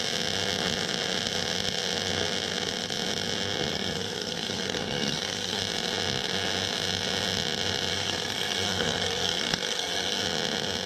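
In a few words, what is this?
welder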